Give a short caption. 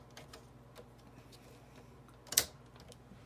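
Small plastic clicks of a blade holder being handled and fitted into a Silhouette Cameo 4's tool carriage.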